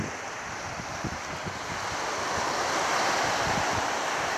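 Sea waves washing up a sandy beach, swelling to a louder wash about halfway through. Wind buffets the microphone in short low rumbles, the strongest just after the start.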